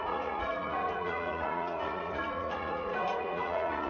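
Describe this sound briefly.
Ring of six church bells with a 16 cwt tenor in E, rung full circle from ropes in steady, continuous rows. Heard from the ringing chamber below the bells; the tenor is heinously oddstruck.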